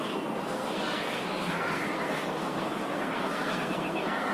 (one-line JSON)
{"title": "Bu Halimas Tomb, New Delhi, India - 02 Bu Halimas Tomb", "date": "2016-01-11 09:44:00", "description": "Morning soundscape: birds, workers, distant trains etc.\nZoom H2n + Soundman OKM", "latitude": "28.59", "longitude": "77.25", "altitude": "217", "timezone": "Asia/Kolkata"}